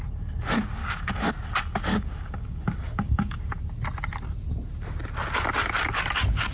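Molasses-mixed shelled corn being stirred and scraped in a plastic bucket, with a few sharp knocks, then poured out onto the ground in a dense rattling patter about five and a half seconds in.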